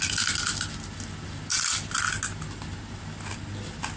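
Biting and chewing a hard, crisp fried chicken-skin cracker (tori-kawa senbei). There are two bouts of dry crunching, the first just after the start and a louder one about two seconds in, then a faint crunch near the end.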